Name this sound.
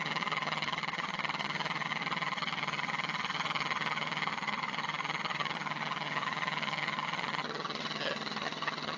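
engine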